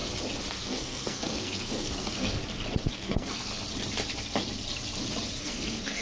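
Hilsa fish steaks frying in hot oil in a karahi, a steady sizzle. A couple of sharp clicks come about three seconds in as a metal spatula touches the pan.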